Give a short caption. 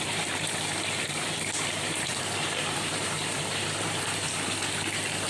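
Chicken simmering in a thick spiced chili sauce in a nonstick frying pan, sizzling and bubbling steadily with scattered sharp crackles as the sauce cooks down.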